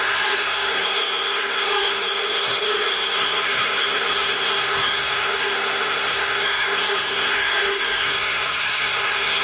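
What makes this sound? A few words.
sanding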